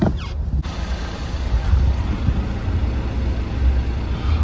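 Van engine idling with a steady low rumble; about a second in, a steady hiss of outside air joins it.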